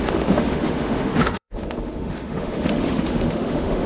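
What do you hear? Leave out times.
Steady wind noise on the microphone mixed with the rumble of bicycle tyres rolling over a track while riding, with a few faint clicks.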